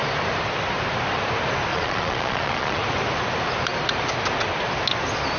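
Steady outdoor rushing noise, with a quick run of sharp clicks about three and a half seconds in and a few faint high chirps near the end.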